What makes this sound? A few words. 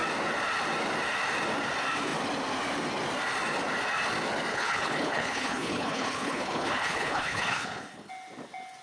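train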